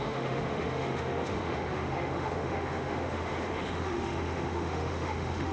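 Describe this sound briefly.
Hydraulic excavator's diesel engine running loud and steady close by, with scattered clanks from its steel tracks and bucket as it moves.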